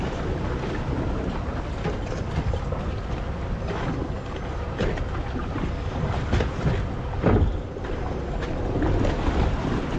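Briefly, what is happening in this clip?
Wind buffeting the microphone and sea water slapping against the hull of a small fishing boat.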